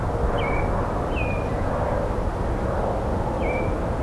Glorieta, NM, so called USA - GLORIETA summer evening 2
more of the evening.......